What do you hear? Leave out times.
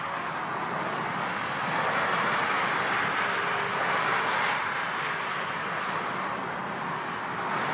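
Antonov An-22's four Kuznetsov NK-12 turboprops with contra-rotating propellers running steadily as the aircraft touches down and rolls out along the runway.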